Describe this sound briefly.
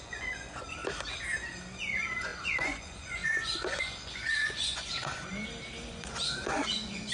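Birds chirping in short calls, with scattered sharp clicks throughout.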